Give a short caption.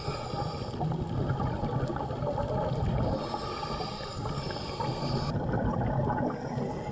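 Underwater sound of a diver breathing through a regulator.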